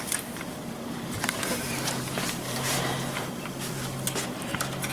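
Light clicks and rustling from wiring and zip ties being handled, over a steady low hum that starts about one and a half seconds in.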